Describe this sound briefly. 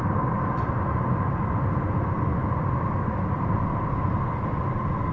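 Steady low rumble with a constant hum running through it: the ambience of an underground rail station and its tunnel.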